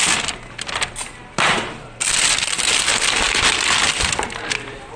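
Plastic wrapping crinkling and rustling close to the microphone in irregular bursts, with a sharp crackle about one and a half seconds in and a longer stretch of crinkling after it.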